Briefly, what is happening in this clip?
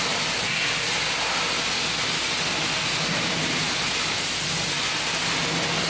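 A loud, steady hiss of rushing air or spray.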